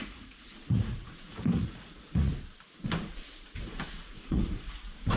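Footsteps on bare wooden floorboards at an even walking pace, about seven heavy thuds, some with a sharp click of the boards on top.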